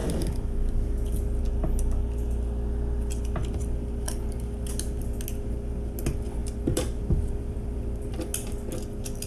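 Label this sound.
power drill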